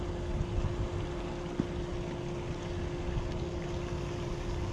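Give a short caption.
Wind buffeting the microphone, over a steady electric hum.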